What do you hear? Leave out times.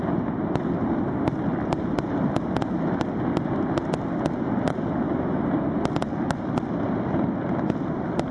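Fireworks going off close by without pause: many sharp cracks and pops over a constant dense hiss.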